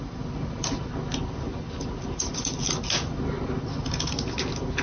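Tape being peeled off a freshly pressed, hot metal sublimation bookmark and its transfer paper: faint, irregular sharp crackles and ticks, thickest around three seconds in and again in the second half.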